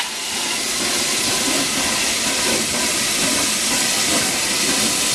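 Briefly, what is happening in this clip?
Steam hissing from the front end of LNER Peppercorn A1 Pacific 60163 Tornado, low by the cylinders.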